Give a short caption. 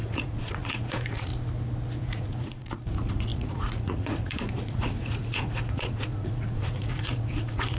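Close-miked bites and chewing of a chocolate protein cookie: sharp, crisp crunches at irregular intervals.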